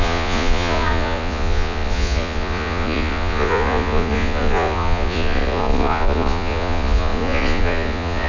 Fuxinggang Station, Taipei - On the platform
In the MRT station platform, Waiting for the train
Binaural recordings, ( Proposal to turn up the volume )
Zoom H4n+ Soundman OKM II
北投區, 台北市 (Taipei City), 中華民國, 16 February 2014